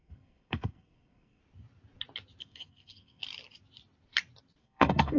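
Sparse clicks and taps of keys being pressed, with a sharper double click about half a second in and scattered lighter taps after it. A man starts speaking near the end.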